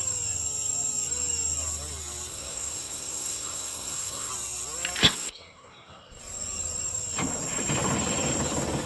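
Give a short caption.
Small engine-like running sound for a miniature walking-tractor model as its starter cord is pulled, the pitch wavering up and down.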